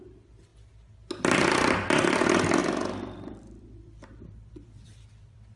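Spring door stopper flicked and set vibrating, a buzzy twang that starts about a second in, is struck again a moment later and fades over about two seconds.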